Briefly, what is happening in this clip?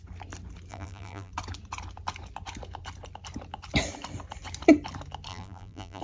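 Golden retriever puppy licking and lapping peanut butter out of a plastic bottle cap: a fast, faint run of small wet clicks and smacks.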